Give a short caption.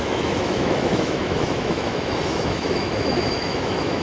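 Freight train of Eas high-sided open wagons rolling past, a steady rumble of wheels on rail that slowly fades as the train draws away.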